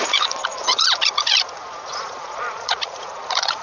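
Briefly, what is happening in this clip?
Metal spatula scraping and clinking in a small wok as mushrooms are stirred: irregular sharp scrapes and clicks with a few squeaky tones, over a faint steady hiss.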